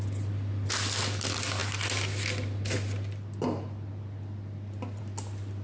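Baking parchment crinkling and rustling as it is handled for about two seconds, followed by a single dull knock as the springform tin is set down, over a steady low hum.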